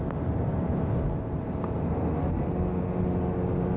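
Steady road and engine noise of a car driving at highway speed, heard from inside the cabin. A low steady hum joins in about two-thirds of the way through, and there are two faint clicks.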